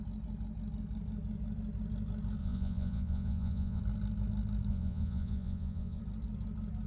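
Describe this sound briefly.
Land Rover ambulance engine, currently running on LPG, idling steadily.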